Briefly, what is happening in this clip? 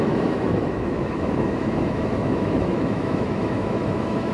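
Motorcycle on the move.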